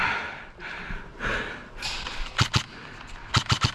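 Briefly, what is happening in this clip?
Airsoft guns firing.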